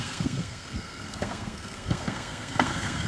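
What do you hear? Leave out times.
Class 77 diesel railcar running into the station and passing close by.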